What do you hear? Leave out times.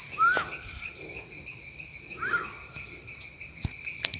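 Steady chorus of forest insects, a continuous high pulsing trill. A couple of faint short rising whistles and a few faint clicks sound over it.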